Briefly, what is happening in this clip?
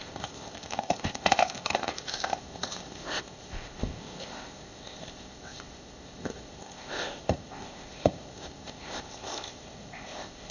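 A husky eating from a plastic slow-feeder bowl: scattered, irregular crunches and clicks of chewing and biting, with quiet gaps between.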